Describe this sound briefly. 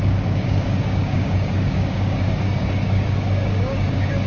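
Diesel engine of a sand-dredging pump running steadily at a constant low hum, while the pump draws off the water-and-sand mix from the boat's hold. Faint voices sound in the background.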